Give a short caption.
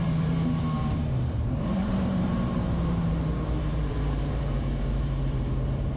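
Alfa Romeo 1600 GTA race car's twin-cam four-cylinder engine heard from inside the cabin at racing speed.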